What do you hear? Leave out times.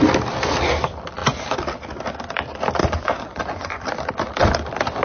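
Clear plastic packaging tray being handled and worked out of a box by hand: scattered sharp plastic clicks and crackles over scraping and rustling.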